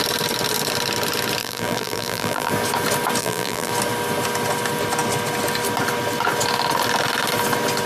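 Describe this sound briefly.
Wooden stir stick scraping around the inside of a plastic cup as two-part epoxy resin is mixed: a soft, uneven scraping with a few light clicks of the stick against the cup.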